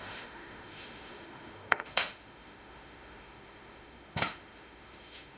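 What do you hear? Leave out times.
A steel spoon scraping and stirring a sticky sesame and jaggery mixture in a kadai, with soft repeated strokes.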